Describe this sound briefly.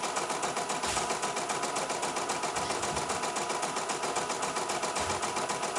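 CNY E900 portable embroidery machine stitching a design: the needle hammers at a fast, steady rate as the embroidery unit moves the hoop. The mechanical run is even, with a steady whir.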